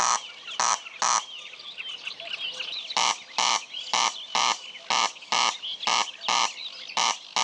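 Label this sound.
corn crake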